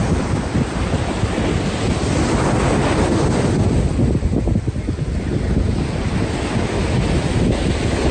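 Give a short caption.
Ocean surf breaking and washing up a sandy beach.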